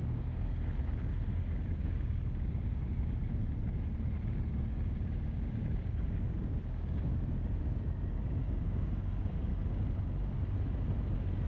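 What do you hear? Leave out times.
Enduro motorbike ridden along a dirt track, its engine running under wind rushing over the helmet-mounted camera's microphone.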